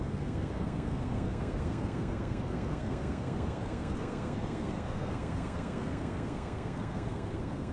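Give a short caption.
Ocean waves washing against a shore, heard as a steady, even rush of noise with no single wave breaking out above the rest.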